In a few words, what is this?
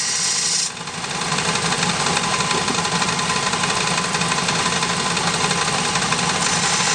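belt grinder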